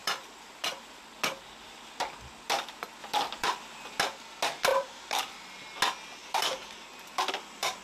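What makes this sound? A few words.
chopping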